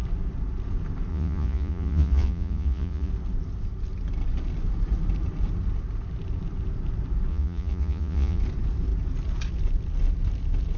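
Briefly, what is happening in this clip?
Car interior while driving: steady low engine and road rumble, with a few brief knocks scattered through it.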